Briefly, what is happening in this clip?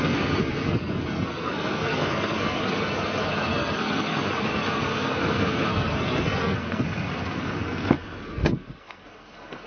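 A 6.6 Duramax V8 turbodiesel running at idle, heard loud and steady from underneath the truck.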